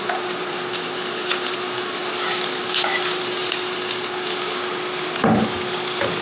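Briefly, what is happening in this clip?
Sliced onions and green chillies sizzling gently in a non-stick frying pan with no added oil, stirred with wooden and silicone spatulas that scrape and tap the pan.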